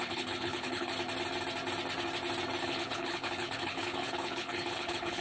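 Polaris Indy 650 three-cylinder two-stroke snowmobile engine with triple expansion-chamber pipes, running steadily on its first run after a cylinder-stud replacement. It is switched off at the very end and begins to wind down.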